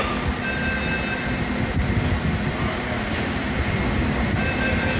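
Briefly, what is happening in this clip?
Fire apparatus diesel engines running at the scene, a steady low rumble with a constant hum.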